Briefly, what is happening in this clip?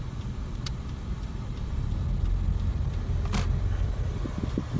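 Cabin noise of a Toyota sedan being driven.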